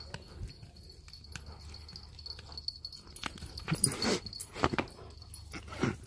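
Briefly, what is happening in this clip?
Siberian husky making dog sounds as it tugs on a plush toy held in a hand.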